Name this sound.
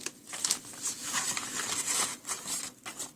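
paper pages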